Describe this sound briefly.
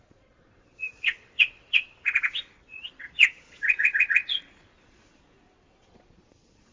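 Birds chirping.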